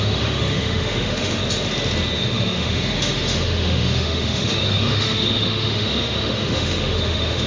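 Inside a city bus: the engine runs with a steady low drone as the bus moves off, with a thin, steady high-pitched whine over it.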